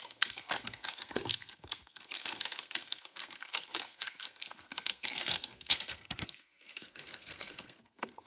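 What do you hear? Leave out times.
Cardboard Select basketball-card hanger box being torn open and its wrapper crinkled.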